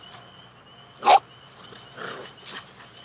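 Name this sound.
dog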